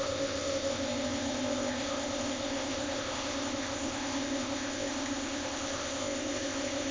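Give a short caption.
Countertop blender motor running steadily, blending a thick homemade hair-treatment mixture.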